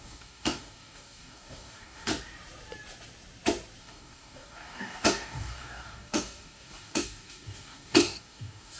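A string of sharp knocks or clicks at uneven intervals, roughly one a second, over faint chicken clucking in the background.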